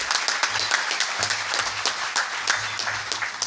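Audience applauding, with many hands clapping. The clapping thins and fades away near the end.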